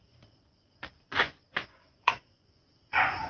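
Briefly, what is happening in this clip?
A dog barking: a few short barks.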